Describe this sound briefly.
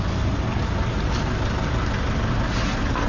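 Passenger van's engine idling, a steady low rumble.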